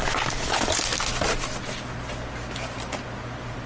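A cardboard trading-card box being opened and its foil-wrapped card pack pulled out and handled: a run of crinkles and rustles, mostly in the first two seconds.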